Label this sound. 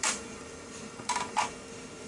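toy motor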